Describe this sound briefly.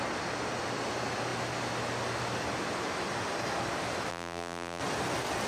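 Model trains running on three-rail track.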